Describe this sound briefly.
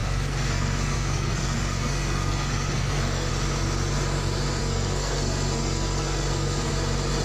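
Wheel loader's diesel engine idling steadily, heard from inside the cab.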